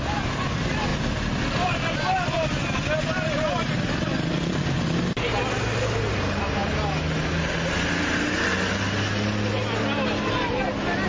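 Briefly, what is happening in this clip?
Road traffic close by: the engines of a truck, motorcycles and cars running and passing, with a steady low engine hum. Voices sound underneath.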